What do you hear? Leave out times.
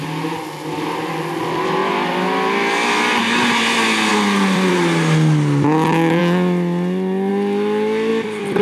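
Opel Kadett GSi rally car's four-cylinder engine at full throttle, its pitch climbing and dropping again and again through gear changes and lifts.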